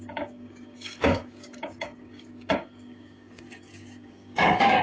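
A few sharp knocks and clinks as a metal bundt cake pan and a glass serving plate are handled on a countertop, the loudest about a second in, another near three seconds, and a quick cluster near the end. A faint steady hum runs underneath.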